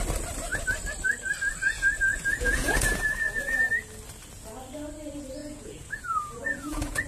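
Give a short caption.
A flock of domestic pigeons cooing softly while they feed on scattered seed.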